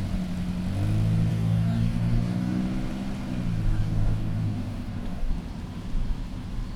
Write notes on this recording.
Rainy evening in Trenton, cars driving by